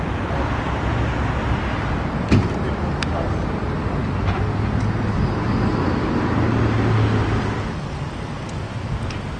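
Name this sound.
vehicle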